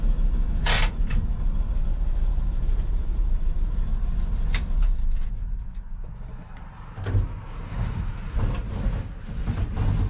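Engine idling, heard from inside the cab of a 1966 Chevrolet C20 pickup, with a short hiss about half a second in. The idle rumble drops away about five and a half seconds in, followed by a few knocks and rattles near the end.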